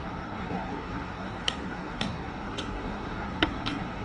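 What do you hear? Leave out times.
Eating sounds.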